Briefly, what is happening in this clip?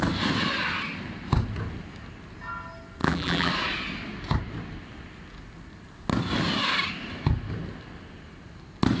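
Daytime fireworks display.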